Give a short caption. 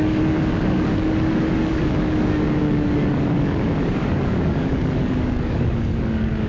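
BMW S1000R's inline-four engine running at road speed under a constant rush of wind noise. The engine note rises slightly, falls away as the bike slows, runs steady.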